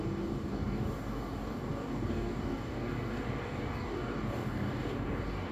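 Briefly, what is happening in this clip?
Heavy demolition machinery running steadily with a low diesel engine rumble.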